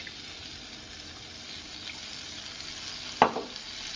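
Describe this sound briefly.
Butter frying in a stainless-steel skillet, stirred and scraped with a wooden spatula, with scattered sharp knocks of wood on the pan.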